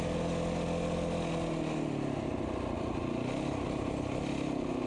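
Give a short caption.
Small motorbike engine running under way, loud and continuous, its pitch dipping and rising as the throttle is eased and opened.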